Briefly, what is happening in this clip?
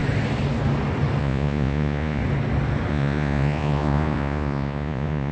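Steady city traffic noise with the low, even hum of an engine running close by.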